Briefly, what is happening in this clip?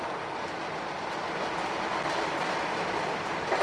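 Inside a Northern class 319 electric multiple unit running at speed: the steady rumble and hiss of the wheels on the track, with a scattering of sharp clacks as the wheels run over the rails.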